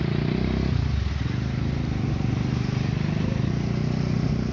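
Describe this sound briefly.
Riding on a motorcycle: wind rumbling on the microphone over the engine running.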